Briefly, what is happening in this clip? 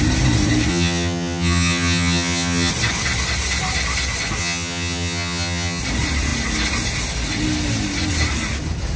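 A steady low mechanical hum, like a running engine or machinery, with faint voices now and then.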